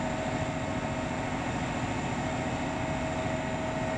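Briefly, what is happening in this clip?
1975 Chevrolet Brigadier service truck's engine running steadily at idle while its hydraulic crane is worked, with a steady whine over the engine.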